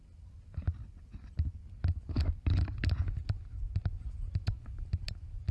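Footsteps and camera jostling while walking on asphalt: irregular sharp taps and clicks over a low rumble of wind and handling noise on a body-worn action camera. The taps start about half a second in.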